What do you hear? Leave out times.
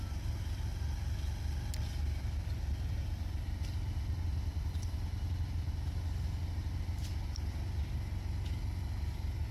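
Steady low rumble.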